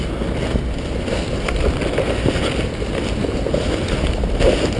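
Footsteps and rustling through leafy forest undergrowth as a person moves on foot, with a brief sharp snap about a third of the way in.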